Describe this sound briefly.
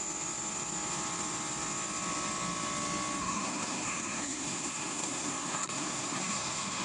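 Refrigeration skid with scroll compressors running: a loud, steady machine drone made of many even hum tones, with a high, steady whine above them.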